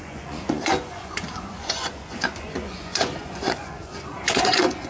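Scattered clicks and knocks from the kick-start transmission cover of a Hero Maestro Edge scooter being pushed and seated onto the crankcase by hand. There is a sharp knock about a second in, and a louder cluster of knocks near the end.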